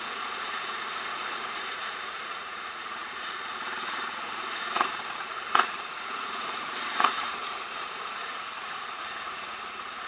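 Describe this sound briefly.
Trail motorcycle engine running steadily while riding a dirt track.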